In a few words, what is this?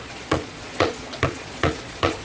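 machete chopping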